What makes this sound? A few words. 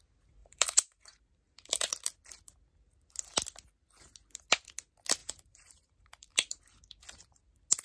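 slime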